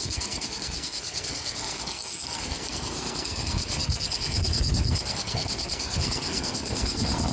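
A steady, high insect chorus trilling with a fast, even pulse. Low rumbles of wind on the microphone come and go, strongest about four and a half seconds in.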